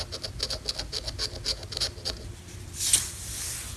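Metal coin scratching the coating off a paper scratch-off lottery ticket: a quick run of short strokes, about four or five a second, for a little over two seconds, then one longer, louder swipe about three seconds in.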